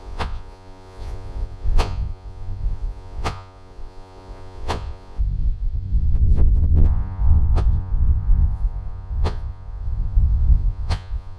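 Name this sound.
hammer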